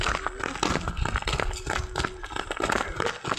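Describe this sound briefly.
Small sneakers scuffing and crunching on a gritty dirt road as a child steps and dances, a quick irregular run of crunchy clicks over a low rumble.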